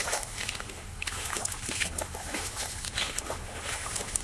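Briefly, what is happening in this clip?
Kayak paddling: the paddle blades dip and pull, and water drips and splashes off them in an irregular run of small splashes, over a steady low rumble.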